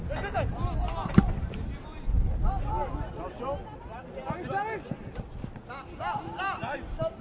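Players shouting to each other on a football pitch, short scattered calls, with one sharp thud of a football being kicked about a second in.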